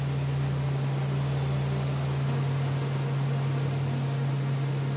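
Suzuki outboard motor running steadily at speed with the boat underway: one unbroken low drone over the rushing hiss of wake and wind.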